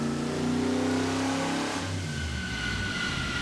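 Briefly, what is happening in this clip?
Small-block Chevy V8 of 377 cubic inches in a Scarab race car making a full-throttle dyno pull.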